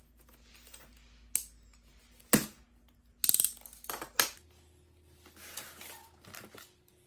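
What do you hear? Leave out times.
Cardboard shipping box being opened by hand: tearing, scraping and rustling of cardboard, broken by a string of sharp taps and knocks.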